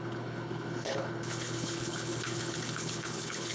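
A couple of sharp knocks from a knife and plastic cutting board at the start, then from about halfway a hand salt grinder being twisted over chopped onions, a rapid gritty crackle.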